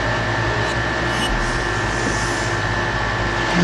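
Steady background hum and hiss that does not change, with several steady low tones under it. A short hummed 'hmm' from a voice comes near the end.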